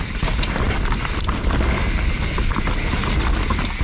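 2019 YT Capra full-suspension mountain bike rolling fast down a dirt forest singletrack: a steady rumble of tyres over the ground and wind on the microphone, with scattered clicks and rattles from the chain and frame.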